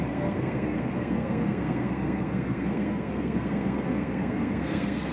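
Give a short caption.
Cabin noise of a diesel railcar: steady engine hum and wheel-on-rail rumble as the train runs in and slows at a station.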